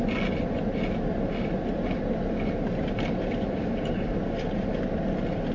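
Steady low running noise inside a parked car's cabin, with faint irregular crunches of someone chewing crunchy coated dried peas.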